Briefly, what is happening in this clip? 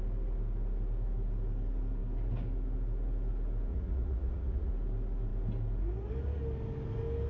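Skid steer engine running steadily, heard from inside the cab.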